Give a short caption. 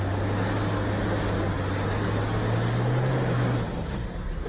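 Nissan Patrol GQ's TD42 straight-six diesel engine pulling under load on a muddy climb, heard from inside the cab.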